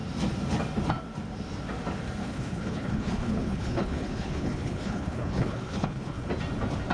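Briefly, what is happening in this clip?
LMS Stanier Black Five 4-6-0 steam locomotive No. 5428 pulling out with its cylinder drain cocks hissing.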